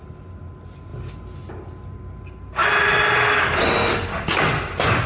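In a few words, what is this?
stapling machine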